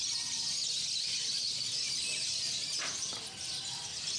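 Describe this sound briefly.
Chorus of many caged songbirds of mixed species singing and chirping at once: a dense, unbroken high twittering with scattered clearer whistled notes rising and falling beneath it.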